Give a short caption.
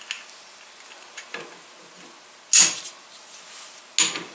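Steel jig and workpiece clinking against each other and the machine vise as they are set in place by hand: a few sharp, separate metallic clicks.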